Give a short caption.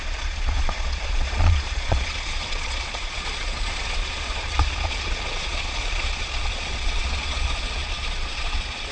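Mountain creek rushing and splashing over rocks, heard close up as a steady dense hiss with a low rumble.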